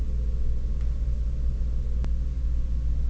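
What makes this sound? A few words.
computer mouse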